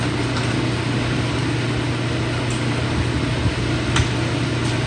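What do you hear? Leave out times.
Steady hum and hiss in the shop, with a few short sharp metallic clicks as locking clamp pliers are set and tightened on the sheet-metal letter.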